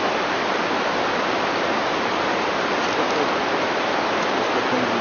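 Steady rushing of a fast mountain river: an even hiss of running water with no let-up.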